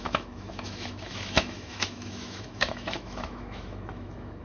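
A folded paper instruction leaflet being unfolded and flattened by hand: rustling with several sharp paper crackles, the loudest about one and a half seconds in.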